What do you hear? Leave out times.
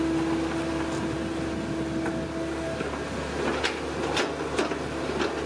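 Hydraulic excavator running steadily at work.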